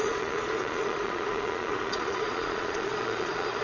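Mustard seeds sizzling in hot oil in a stainless steel pan, the hiss brightening as they go in at the start, with a few faint pops.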